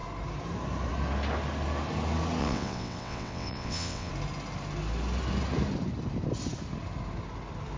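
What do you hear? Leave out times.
Iveco Acco side-loader garbage truck's diesel engine running.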